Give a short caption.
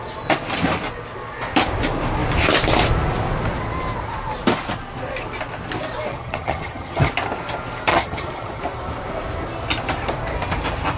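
Plastic inkjet printer casing being handled: irregular knocks and clicks as it is lifted, tilted and set down on a wooden box.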